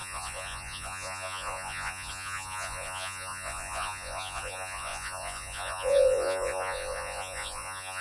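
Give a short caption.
A small stream trickling and babbling steadily.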